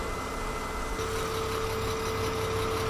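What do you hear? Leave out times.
Heavy diesel road-paving machinery (asphalt paver, dump truck and road roller) running steadily together.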